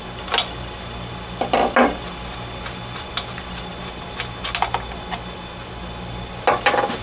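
Small metallic clicks and clinks of a spark plug wrench and the spark plug being worked loose and lifted out of a Husqvarna 223L string trimmer's cylinder head: a handful of separate sharp clinks, the loudest about two seconds in, over a low steady hum.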